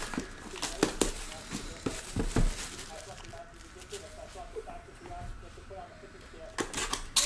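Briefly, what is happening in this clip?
Plastic shrink-wrap being torn and crinkled off a trading-card box, with scattered sharp clicks and taps as the box and its lid are handled and lifted off.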